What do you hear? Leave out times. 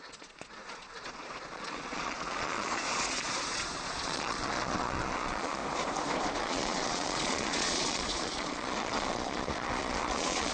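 Mountain bike tyres sliding down a steep chute of loose scree, the gravel and rocks crunching and rattling under the wheels and the bike clattering.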